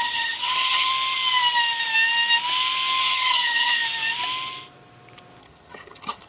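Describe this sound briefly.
Small workshop power tools running in stretches with near-quiet gaps between.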